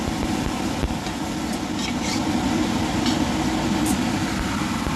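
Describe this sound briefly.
A porcelain ladle clinking now and then against an enamelled pot and a porcelain bowl as soup is scooped and served, over a steady low hum.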